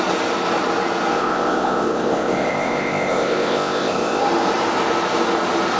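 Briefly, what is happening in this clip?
Light snipping of scissors.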